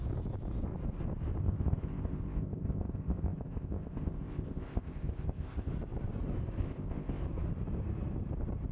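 Steady rumble of a moving vehicle with wind buffeting the microphone.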